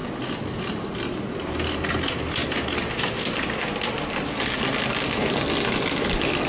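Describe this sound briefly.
Small mechanisms of an HO-scale model tramway running, with a faint steady whir and many light, irregular clicks.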